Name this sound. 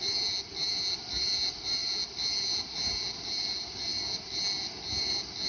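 insect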